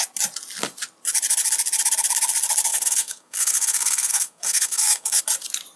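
Fiberglass scratch pen scrubbing the metal contact pins of a chip module to scrape off corrosion and get down to clean metal. It goes in quick short strokes at first, then two spells of fast back-and-forth scrubbing with a short pause between, and a few last strokes.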